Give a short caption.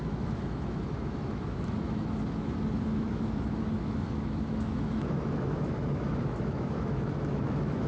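Motorhome driving at highway speed, heard from inside the cab: steady engine and road noise with a low droning hum that shifts pitch a few times.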